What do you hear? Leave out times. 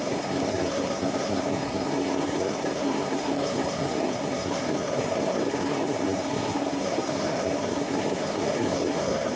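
Hoover Optima WMH148 washing machine in a spin-only cycle set to 1400 rpm, spinning at a steady high speed: a steady motor whine over the rush of the drum.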